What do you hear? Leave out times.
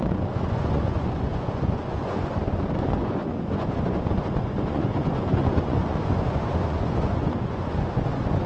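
Wind rushing over the microphone on a motorcycle ride.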